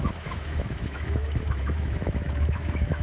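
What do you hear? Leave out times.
A 1990 Land Rover Defender drives over a rough gravel track. The engine and drivetrain give a steady low rumble under frequent knocks and rattles as the vehicle jolts over the stones and ruts.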